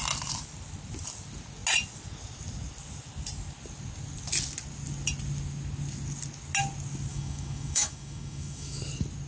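A handful of short, sharp clicks and knocks a second or more apart, the loudest a little past seven and a half seconds in, over a faint steady low hum.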